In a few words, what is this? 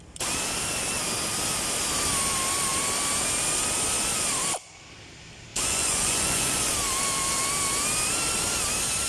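power tool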